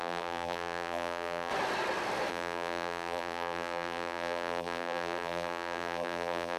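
Shantui DH17 crawler bulldozer at work, its engine and steel tracks running steadily as it pushes sand with its blade.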